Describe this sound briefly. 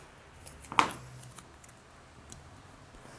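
Paper pattern pieces being handled on a cutting mat.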